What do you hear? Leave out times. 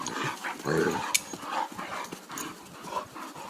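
Two Irish Wolfhounds play-fighting: irregular bursts of dog noises and scuffling, with sharp clicks scattered through.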